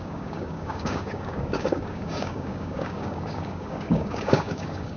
Müggelsee, Köpenick, Berlin, Deutschland - pier ambience
sitting on the pier in the early autumn sun, at Müggelsee near Berlin
(Sony PCM D50)
Berlin, Germany, 25 September 2016